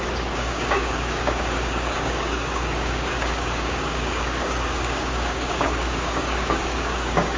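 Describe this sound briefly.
Steady rushing and bubbling of aquarium aeration and water in a fish room full of tanks, over a low hum, with a few short knocks and splashes scattered through as a large fish net is worked in a tank.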